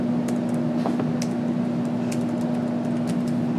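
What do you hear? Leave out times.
Room tone of a quiet classroom: a steady low hum under an even hiss, with a few faint, scattered small clicks and taps.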